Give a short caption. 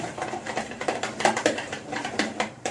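Spoon beating raw egg mixture in a plastic bowl.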